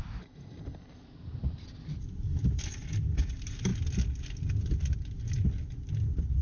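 A brief rush of wind on the microphone that cuts off about half a second in, then the sound inside a car in heavy rain: irregular raindrop ticks on the windscreen and roof over a low, uneven rumble.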